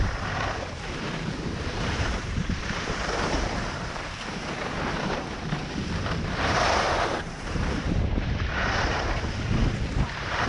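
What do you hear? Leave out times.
Wind rumbling on the microphone of a skier moving down a groomed slope, with the hiss and scrape of skis on packed snow rising and falling in bursts.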